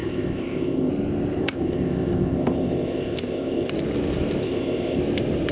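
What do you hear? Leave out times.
An engine running steadily at a constant speed, with scattered sharp clicks over it.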